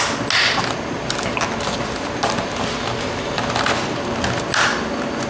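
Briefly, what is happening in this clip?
Plastic bottom cover of a Lenovo X120e netbook being pressed back onto the chassis by hand: an irregular series of sharp plastic clicks and snaps as the cover's clips seat.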